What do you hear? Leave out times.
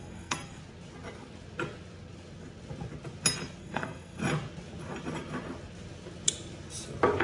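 Machined metal handbrake parts, a lever, aluminium spacers and a brass bushing, clinking and knocking against each other and the tabletop as they are handled. The taps are scattered.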